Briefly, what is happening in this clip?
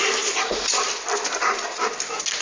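A Central Asian Shepherd dog shifting about.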